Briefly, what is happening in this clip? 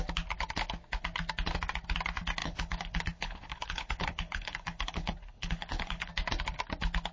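Continuous typing on a Boyi IK87 tenkeyless mechanical keyboard with stock Gateron Yellow linear switches, a steel plate with minimal dampening, and XDA-profile PBT keycaps.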